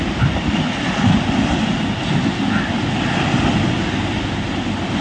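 Wind buffeting the microphone, a steady low rumble, over small waves washing against the shoreline rocks.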